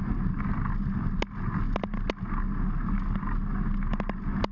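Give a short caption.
Steady rumble of a mountain bike being ridden over rough, wet ground, heard from a camera mounted on the bike, with frequent short knocks and rattles from the bike and wind on the microphone.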